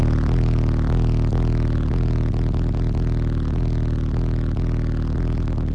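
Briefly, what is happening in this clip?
A wall of nine Fi Team NEO 12-inch subwoofers playing one held, very deep bass note at extreme level inside a truck cab. The note is heavily distorted and buzzing.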